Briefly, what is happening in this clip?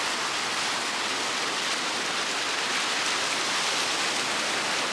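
Ocean surf breaking and washing up the shore close by: a steady rushing hiss that swells and eases slightly as the waves come in.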